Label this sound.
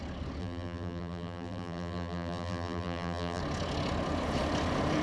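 diesel train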